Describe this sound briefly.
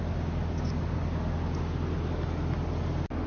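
Steady low engine hum under an even hiss of compressed air as a semi-truck tire is aired up through a dial inflator gauge on its valve.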